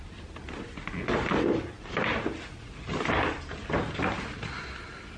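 A gift package being opened by hand: a few separate rustles and knocks of its wrapping and box.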